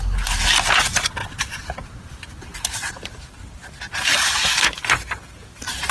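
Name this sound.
paper pages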